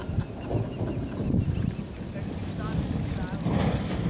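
Wind buffeting the microphone with a rough, gusty low rumble, and a few faint bird chirps from the weaver colony a little past halfway.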